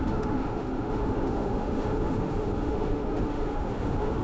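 Motor scooter engine running at a steady cruising pitch under a heavy rush of wind and road noise.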